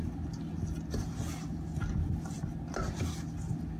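Spoon stirring a flour and coconut dough mix in a stainless steel bowl: soft scraping with scattered clinks against the bowl, the sharpest about three seconds in and another near the end.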